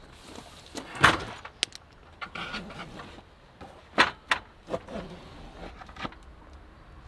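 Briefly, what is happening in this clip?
Knocks, rattles and rustling from an RV patio awning's roller tube and loose fabric being lowered by hand. There is a series of sharp knocks.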